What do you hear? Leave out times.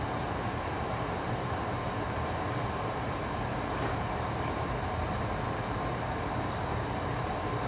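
Steady hum of a wall-mounted air conditioner running, even and unchanging, with a few faint clicks.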